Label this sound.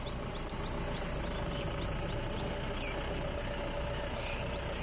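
jeep engine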